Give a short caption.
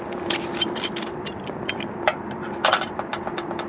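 A steady hiss from a flameless heating pack reacting with water under a food container.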